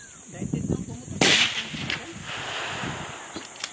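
A single suppressed sniper rifle shot about one and a half seconds in: a sharp crack with an echo trailing off over about two seconds. Insects buzz steadily throughout.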